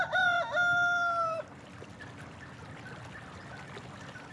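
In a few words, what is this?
rooster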